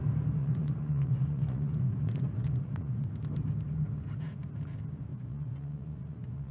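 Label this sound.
car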